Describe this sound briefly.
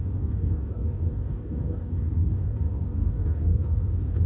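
Cabin noise inside an Airbus A319-132 on approach with the flaps extended: the steady deep rumble of its IAE V2500 engines and the air rushing past.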